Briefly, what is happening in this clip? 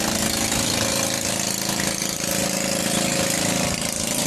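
An engine running steadily.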